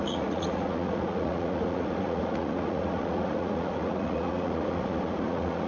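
Steady whooshing airflow of a biosafety cabinet's blower, with a low hum under it. A few faint ticks about half a second in.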